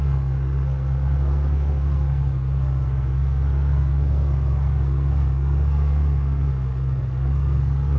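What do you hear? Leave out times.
CFMoto UForce 600 side-by-side's single-cylinder engine running steadily as the machine pulls through heavy wet snow.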